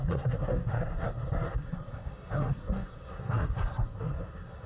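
Sea waves washing in and breaking against the rock face in irregular surges, over a heavy low rumble of wind on the microphone.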